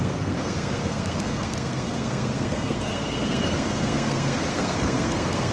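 Steady rushing of floodwater in a waterlogged road underpass, with a motor scooter splashing through the water partway in.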